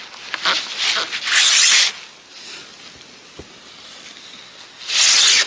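Handling noises: a quick run of small clicks and rustles, then two short, loud rasps a few seconds apart.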